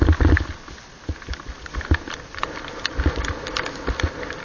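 Thumps and clicks of a bicycle-mounted camera jolting along a wet bike path in the rain: a cluster of heavy knocks near the start, then scattered sharp taps and ticks.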